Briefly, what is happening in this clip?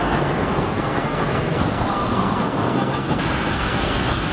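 Dense street traffic, with many small motorcycles and cars passing in a continuous mix of engine noise.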